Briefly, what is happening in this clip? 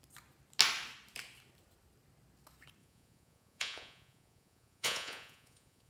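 Small plastic containers handled close up.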